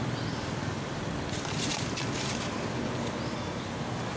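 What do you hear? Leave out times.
Steady low outdoor background rumble.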